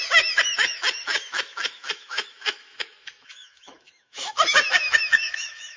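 A person laughing in quick, high-pitched bursts: one long run of laughter, a short pause, then a second burst about four and a half seconds in.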